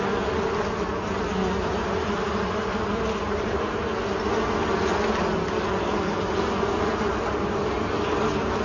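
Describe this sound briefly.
Many honeybees buzzing in flight around a hive, a steady, continuous hum of wings.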